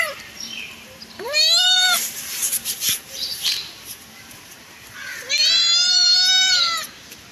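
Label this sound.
kitten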